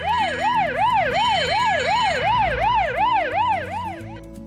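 Ambulance siren in a fast yelp, its pitch sweeping up and down about three times a second, fading out near the end.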